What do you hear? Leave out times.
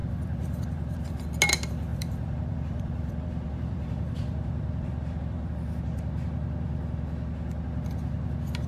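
Small hard tools, a craft knife and a metal ruler, clicking and knocking against a cutting mat as fondant is measured and cut.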